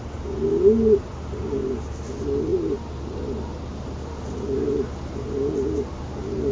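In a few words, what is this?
pigeon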